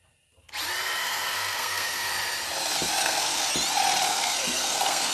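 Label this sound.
cordless drill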